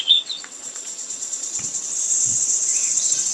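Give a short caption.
Songbirds singing in bursts of quick, high chirps, whistles and trills, with short pauses between phrases.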